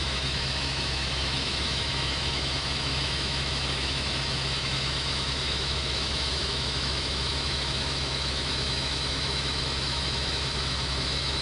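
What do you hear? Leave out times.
A light aircraft's engine running steadily in flight, heard inside the cockpit as a constant low drone with a hiss over it.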